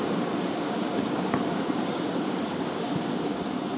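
Automatic car wash tunnel machinery heard from inside a car: a steady, even rushing noise with a low rumble, muffled by the car body, and a couple of faint knocks.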